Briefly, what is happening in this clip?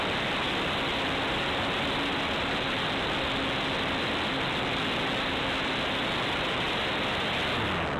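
Electric motor and propeller of a ParkZone Radian glider, heard from an onboard camera.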